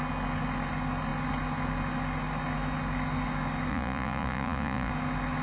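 Continuous inkjet printer running through its shutdown cycle: a steady mechanical hum with low droning tones.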